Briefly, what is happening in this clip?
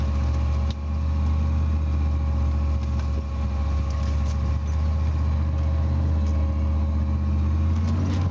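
4x4 truck engine running steadily under way on a dirt trail, heard from inside the cab, with a low rumble and a steady hum. A few short knocks come through from the truck over the bumps.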